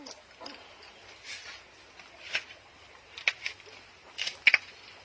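Newborn puppies suckling at their mother's teats: scattered short, wet smacking clicks and faint squeaks, several close together about halfway through.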